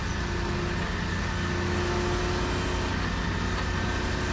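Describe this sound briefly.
1993 BMW E36 325i's M50B25 straight-six with aftermarket headers and sport exhaust, heard from inside the car's cabin.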